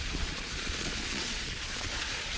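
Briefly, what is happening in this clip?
Full-suspension Canyon Lux Trail mountain bike riding over a leaf-covered forest trail: tyres rolling through dry leaves with rattles and knocks from the bike, and wind buffeting the microphone. The rider's heavy breathing comes through at times.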